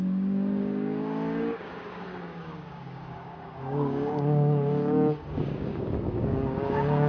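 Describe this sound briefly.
Honda Civic hatchback's four-cylinder engine pulling hard on an autocross run.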